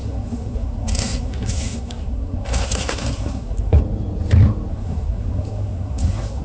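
Trigger spray bottle spritzing cleaner onto a glass tabletop: three short hissing sprays, then two knocks about three and a half seconds in, the second the loudest, over a low steady hum.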